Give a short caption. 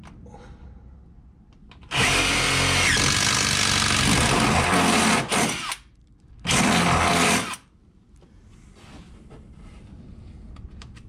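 Cordless drill boring holes into a wooden wall, in three runs.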